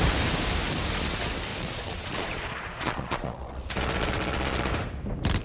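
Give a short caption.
Battle sound from a war film.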